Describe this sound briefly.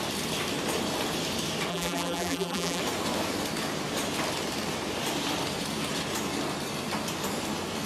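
Horizontal flow wrapping machine running steadily: a continuous mechanical clatter full of quick clicks, with plastic syringes clicking together as they are loaded into its infeed by hand.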